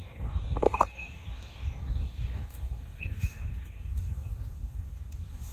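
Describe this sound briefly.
Outdoor garden ambience: small birds chirping now and then over a low steady rumble, with a couple of soft knocks later on.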